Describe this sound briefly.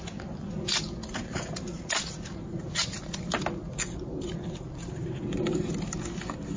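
Scattered sharp clicks and crinkles of duct tape and a plastic coffee-can-lid hood being handled and pressed onto a styrofoam-insulated beehive, over a steady low outdoor rumble.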